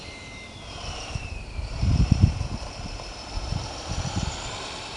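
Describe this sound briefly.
1/14-scale RC Komatsu WA470-6 wheel loader's motors whining as it drives.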